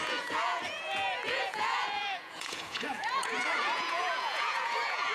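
Softball crowd cheering and shouting, many voices overlapping. There is a brief lull about two seconds in, then a single sharp crack.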